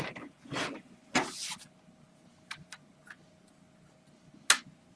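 Hard plastic PSA graded-card slabs clacking and sliding against one another as a stack is flipped through by hand: a few light clicks, a longer scrape about one and a half seconds in, and a sharper click near the end.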